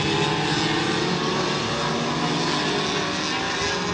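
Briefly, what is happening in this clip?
A pack of pure stock race cars running at racing speed around a short oval.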